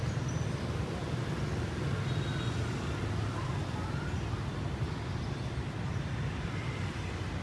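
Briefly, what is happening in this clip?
Steady hum of city traffic, a continuous low rumble with no single vehicle standing out.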